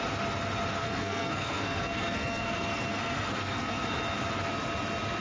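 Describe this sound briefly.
Military helicopter noise heard from inside the open cabin: a loud, steady turbine whine with several high tones over a broad drone. The deepest part of the drone drops out briefly a few times.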